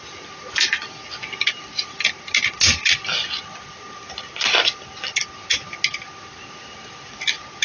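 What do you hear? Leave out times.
Scattered light clicks and knocks as multimeter test probes and their leads are handled and touched against the screw terminals of a switch-mode power supply board, over a faint steady tone.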